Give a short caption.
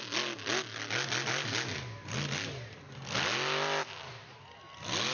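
King Sling mega mud truck's engine revving hard again and again, its pitch climbing and falling with each stab of the throttle.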